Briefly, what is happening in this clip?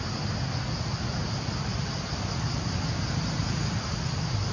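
Steady outdoor background noise.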